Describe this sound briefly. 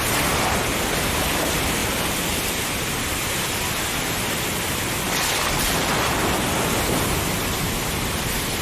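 Thunderstorm at sea.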